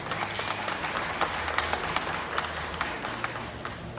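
Audience applauding: many hands clapping at once in a dense, steady patter that fades slightly toward the end.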